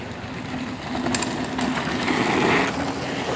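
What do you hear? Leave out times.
A bike rolling in over packed dirt, its tyre noise growing steadily louder as it nears the jump.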